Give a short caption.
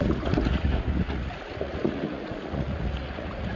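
Creek rapids rushing around a kayak, with wind buffeting the microphone and the splash of paddle strokes.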